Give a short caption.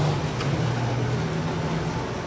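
A motor vehicle engine running nearby: a steady low hum that swells and eases.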